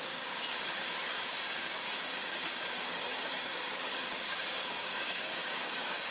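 Union Pacific covered hopper cars of a freight train rolling past: a steady, loud noise of steel wheels on rail.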